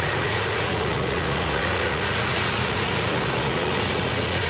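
Diesel engine of a Diamond Z 1463B tub grinder running steadily at constant speed, a deep, even hum.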